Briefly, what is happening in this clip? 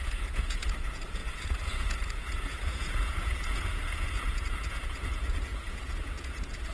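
Wind buffeting the microphone of a camera worn while riding down a groomed ski run, with a steady scrape of sliding over packed snow.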